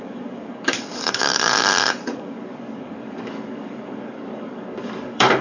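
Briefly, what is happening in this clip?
MIG welder tack-welding a spacer into a steel steering rod.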